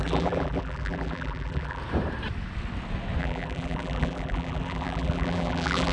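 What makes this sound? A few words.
truck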